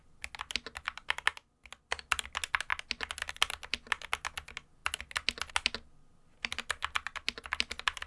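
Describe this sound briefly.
GamaKay MK61 mechanical keyboard with spray-lubed Gateron Optical Yellow linear switches being typed on at a steady pace on a desk mat: fast runs of key clacks broken by brief pauses.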